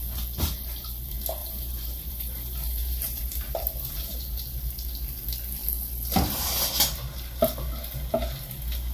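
Seasoned raw ground meat being dropped by hand into a pot of hot sautéing sauce, sizzling and frying, with a few soft knocks; the sizzle is noisier for a moment about six seconds in. A steady low hum runs underneath.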